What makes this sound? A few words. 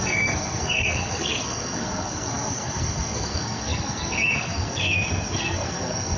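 insects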